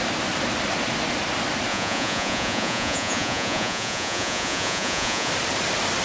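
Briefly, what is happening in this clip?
Small waterfall on a rocky stream, water rushing in a loud, steady hiss.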